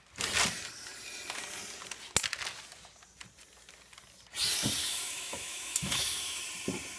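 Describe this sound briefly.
Red-tailed boa hissing.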